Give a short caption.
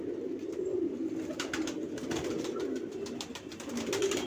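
A loft of Banarasi pigeons cooing, a continuous low chorus of overlapping coos, with a few short runs of rapid clicking or rustling.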